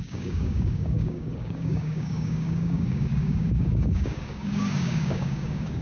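Outdoor low rumble with a steady low hum, wind buffeting the phone's microphone, uneven in level with a stronger gust about three and a half seconds in.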